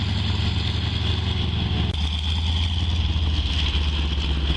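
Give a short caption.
A PZL M-18 Dromader's nine-cylinder radial engine running on the ground, with a heavy diesel fire-truck engine idling close by. The mix stays steady and loud.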